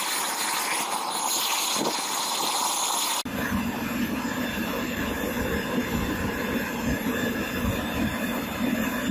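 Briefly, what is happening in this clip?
Homemade gas-fired melting furnace running with its electric blower, a steady rushing burner noise.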